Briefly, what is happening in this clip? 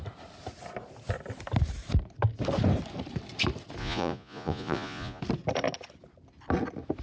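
Handling noise from a phone held close in the hand.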